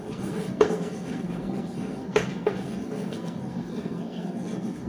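Chalk writing on a blackboard: faint scratching with a few sharp taps as the chalk strikes the board.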